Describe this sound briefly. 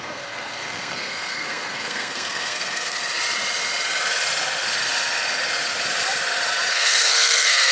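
Roban 800-size Eurocopter EC-135 scale model electric helicopter in flight: the whine of its electric motor over the swish of its rotors, shifting in pitch as it manoeuvres.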